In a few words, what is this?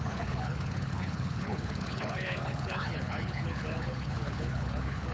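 tractor engine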